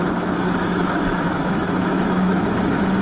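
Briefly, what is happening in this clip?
Jet ski engine running steadily at high revs to drive a flyboard's water jet, with a rushing noise throughout.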